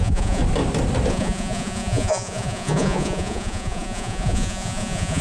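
French fries tipped from a wire fryer basket into a stainless steel bowl: a few metal knocks and clanks, the sharpest about two seconds in, over a steady low rumble.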